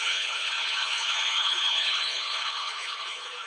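A loud, steady rushing noise with a faint thin whine in it, fading out near the end.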